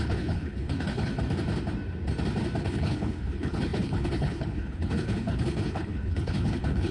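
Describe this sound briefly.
Loaded rock hopper cars of a freight train rolling by: a continuous loud rumble of steel wheels on the rails.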